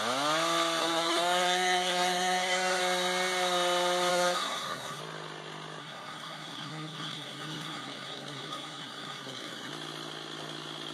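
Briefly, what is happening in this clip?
Two-stroke chainsaw revving up to full speed and held there.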